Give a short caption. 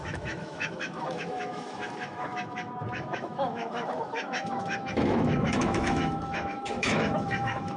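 Domestic ducks quacking over and over in short calls.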